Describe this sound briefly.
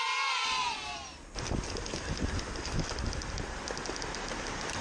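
Wind on the microphone and traffic noise from a bicycle ridden through city traffic.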